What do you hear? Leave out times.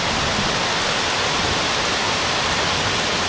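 Thunderstorm downburst: heavy rain and strong wind through trees, a loud, steady rushing noise.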